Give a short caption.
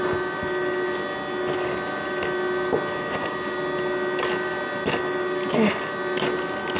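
A steady hum of several pitches, like a running household appliance, with scattered knocks and clinks as breakfast dishes and cereal are handled.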